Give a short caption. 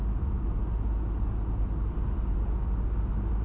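Car driving at speed: a steady low rumble of road, tyre and engine noise.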